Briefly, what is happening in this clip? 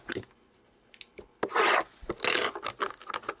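Shrink-wrap being torn and rubbed off a cardboard Bowman Sterling baseball card box as it is opened: a run of short, rough tearing and scraping sounds.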